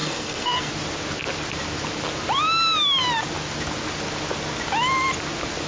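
One-week-old kitten mewing: a brief faint squeak near the start, then two high-pitched mews, the first longer and louder, rising then falling in pitch, the second short.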